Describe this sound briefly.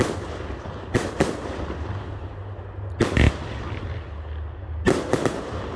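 Aerial fireworks going off.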